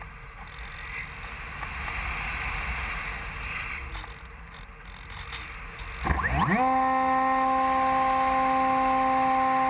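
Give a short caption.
Bixler RC plane's electric motor and pusher propeller, heard from on board with wind rushing past.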